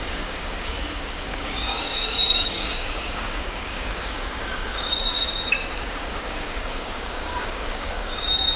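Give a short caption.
Woodland ambience: a steady background hiss with scattered short, high bird whistles and chirps.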